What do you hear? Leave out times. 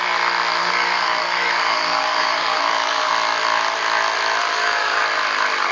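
DeWalt DCF809 Atomic 20V compact impact driver hammering a lag bolt into dense wood under full load, a steady buzzing hammer.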